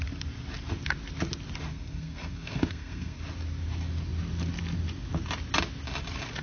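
Rubber-gloved hands smearing thick grease around a plug valve's metal plug, with scattered soft rubs and smacks. A steady low hum runs underneath.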